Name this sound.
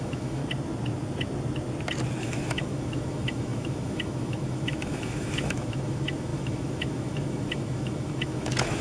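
hum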